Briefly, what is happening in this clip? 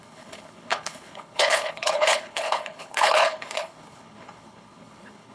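Zombie Dice dice rattling and clattering in the game's cardboard cup as new dice are drawn from it.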